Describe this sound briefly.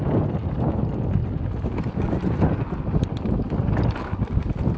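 Wind buffeting the microphone as a Scott e-mountain bike rolls fast over a dirt flow trail, with the rumble of the tyres and scattered clicks and rattles from the bike over bumps.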